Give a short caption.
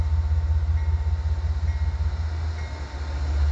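Amtrak GE Genesis P32AC-DM diesel locomotive running with a steady low rumble.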